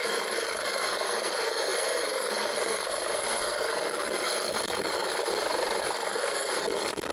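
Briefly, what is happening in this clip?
A helicopter flying in low and hovering over a helipad on a landing approach: loud, steady rotor and engine noise with a thin high whine.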